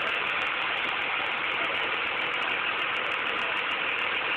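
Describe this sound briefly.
School bus engine idling steadily.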